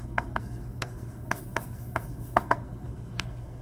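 Chalk tapping and scraping on a blackboard as words are written: a string of irregular sharp clicks, the strongest a close pair about two and a half seconds in, over a low steady room hum.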